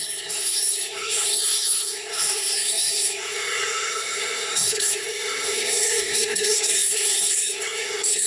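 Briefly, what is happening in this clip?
Dremel rotary tool with a cut-off wheel running with a steady whine whose pitch wavers as the wheel bites, with repeated hissing bursts of grinding as it cuts into a small copper piece held in pliers. The footage is sped up, so the motor sounds faster than its actual low setting.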